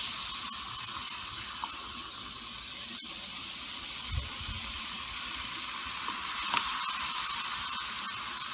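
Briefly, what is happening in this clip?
Steady fizzing hiss of a reacting mixture in a glass beaker.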